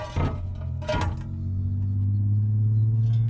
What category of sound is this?
Sound effects > Objects / House appliances